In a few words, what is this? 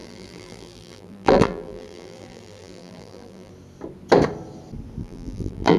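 nail gun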